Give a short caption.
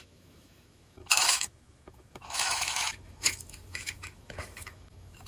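Flat polymer clay beads poured from a clear plastic container into the compartments of a plastic bead organizer, a dry rattling patter.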